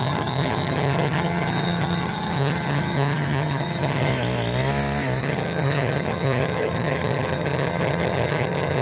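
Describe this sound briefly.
Two-stroke chainsaw running at high revs while ripping a log lengthwise into planks, its pitch wavering as the chain bites into the wood.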